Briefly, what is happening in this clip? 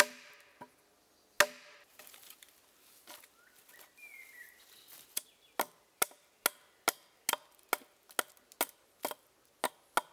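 Hatchet chopping wood.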